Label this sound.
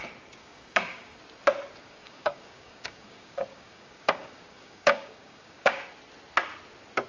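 wood chopping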